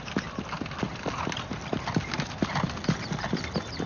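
Hoofbeats of a trotting harness horse pulling a sulky on a dirt track: a steady run of sharp beats, about four a second.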